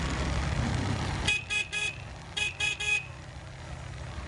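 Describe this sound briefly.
Suzuki GS150 single-cylinder motorcycle engine running under way.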